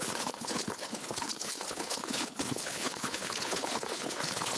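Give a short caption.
A brood of ducklings crowding a metal feed dish in straw: a steady, dense patter of bills and feet tapping on the metal, mixed with the birds' peeping.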